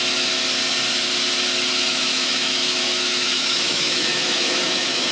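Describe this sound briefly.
Sliding-table panel saw running with its dust extraction on: a steady loud rush of air over a low machine hum, with one sharp knock late on.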